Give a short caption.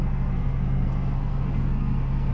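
Diesel engine of a Menzi Muck M335 walking excavator running steadily with a constant low hum, heard from inside the cab.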